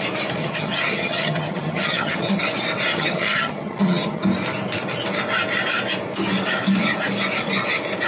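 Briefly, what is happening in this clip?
A wire whisk scraping and stirring around a pan of milk gravy as it thickens, a continuous rasping with small irregular strokes against the pan.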